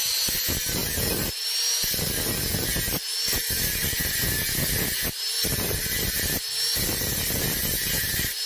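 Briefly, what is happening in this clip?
Electric angle grinder running at full speed with a steady high whine, its disc grinding a small metal part held in the hand. The rough grinding noise surges and drops again and again as the disc bites into the metal and lifts off.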